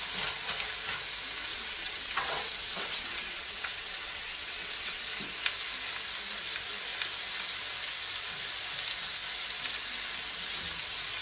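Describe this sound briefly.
Diced vegetables, egg and green peas sizzling steadily in a nonstick pan, with the scrape and knock of a wooden spatula and a plastic turner stirring them against the pan.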